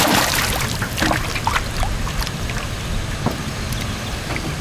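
Hooked largemouth bass thrashing and splashing at the water's surface beside the boat, loudest in the first half second, followed by a low wash of water with a few small splashes and knocks.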